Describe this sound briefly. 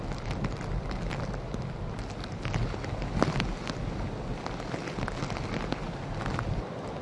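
Typhoon-force wind gusting hard on the microphone over the roar of storm surf breaking on a breakwater, with frequent crackling buffets.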